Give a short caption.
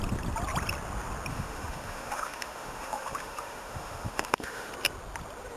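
Sea water lapping and splashing against the side of a small boat.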